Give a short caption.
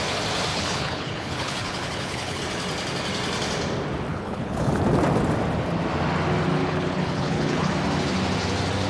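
Rivet hammer generator running: a dense, steady mechanical noise over a low engine hum.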